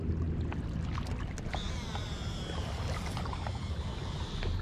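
Baitcasting reel's spool free-spinning as a catfish rig is cast out: a high thin whine that starts about two seconds in and slowly drops in pitch as the spool slows. Steady wind and water noise and a few small clicks underneath.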